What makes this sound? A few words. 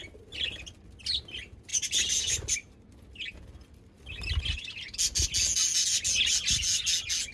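budgerigar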